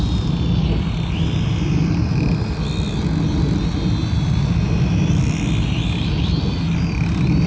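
Whine of the motors of a small Petrel FPV quadcopter drone in flight, its high pitch rising and falling again and again, over a low steady rumble.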